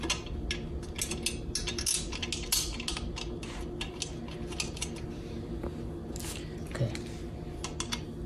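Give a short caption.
Small handheld electric screwdriver whirring in short bursts as it drives a screw into the steel base frame.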